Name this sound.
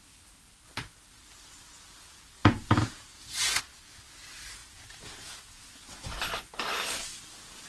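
cupboard door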